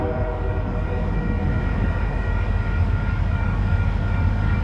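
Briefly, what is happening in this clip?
Nathan K3HA three-chime horn on a Union Pacific GE C44AC locomotive sounding the grade-crossing signal: long, long, short, long.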